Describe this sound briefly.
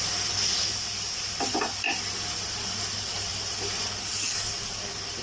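Hilsa fish and spice paste sizzling in a pot as the fish is braised in its masala.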